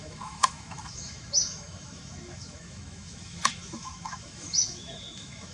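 Two short, high bird chirps, about three seconds apart, over a steady low background hum. Two sharp clicks, louder than the chirps, fall between them.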